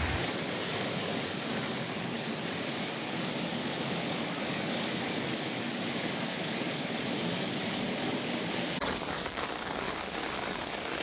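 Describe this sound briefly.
Floodwater rushing and heavy rain falling.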